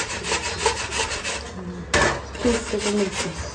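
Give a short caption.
Cucumber being grated by hand on a round stainless-steel grater.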